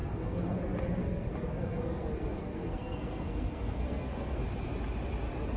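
Steady low rumble of bus-station background noise, with a faint steady high tone entering about halfway through.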